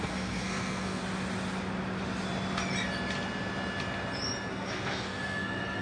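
Scania Kurb (K230UB) Euro 4 bus's diesel engine idling while the bus stands, a steady low hum heard from inside the cabin. A faint high steady tone joins about halfway through, with a couple of light clicks.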